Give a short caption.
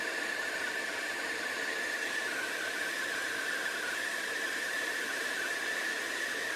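Gas blowtorch burning steadily with a loud hiss and a steady high tone, heating the billhook's steel tang red-hot.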